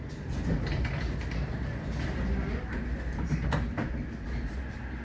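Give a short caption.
Moderus Alfa HF07DC tram in motion: a steady low rumble of the running gear, with a few sharp clacks of the wheels on the track.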